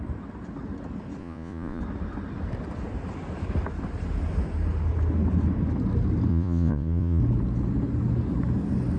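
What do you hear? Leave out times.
Street traffic heard from a moving bicycle.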